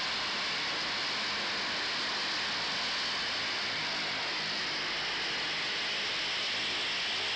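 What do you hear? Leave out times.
Bombardier Dash 8 Q300's turboprop engines running at idle on the stand: a loud, steady whine and propeller noise that holds even throughout.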